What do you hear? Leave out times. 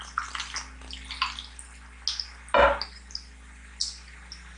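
Close-up eating sounds: faint wet chewing and slurping of instant ramen noodles.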